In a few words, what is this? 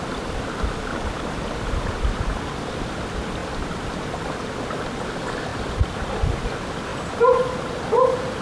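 animal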